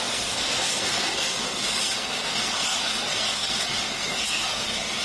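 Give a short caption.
Freight train of tank wagons rolling past close by: a loud, steady rumble and rattle of steel wheels on the rails.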